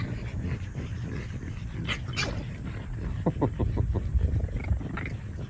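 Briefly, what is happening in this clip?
French bulldogs squabbling, the angry puppy giving short growls and yaps in scattered bursts.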